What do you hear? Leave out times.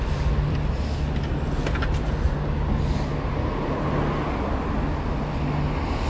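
Road and traffic noise with a steady low rumble, heard from an electric unicycle being ridden along the road.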